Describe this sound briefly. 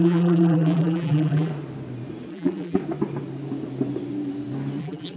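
A rally car's engine at high revs.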